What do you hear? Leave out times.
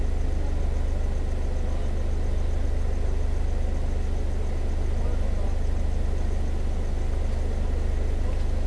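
Steady airliner cabin noise: the constant low drone of the jet's engines and air, with no rise or fall and a faint thin steady whine above it.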